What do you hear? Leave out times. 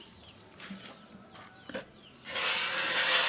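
Fingers scraping ground paste off a rough stone grinding slab (sil-pata) into a small plastic bowl: a few light knocks and taps.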